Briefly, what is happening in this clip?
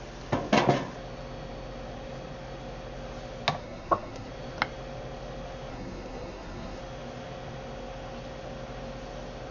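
Wooden crepe spreader knocking against a large round crepe griddle.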